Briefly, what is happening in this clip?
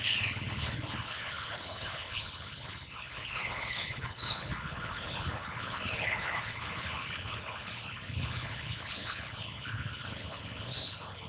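Birds chirping in many short, high calls scattered throughout, the sharpest peaks being the loudest moments.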